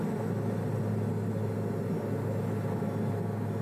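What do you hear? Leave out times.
Propeller airliner's engines and propellers droning steadily, heard from inside the cabin during landing and the rollout on the runway.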